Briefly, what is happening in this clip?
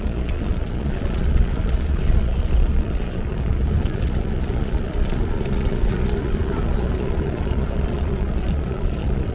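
Steady low rumble of wind on the microphone and tyre noise from a bicycle riding along a paved path.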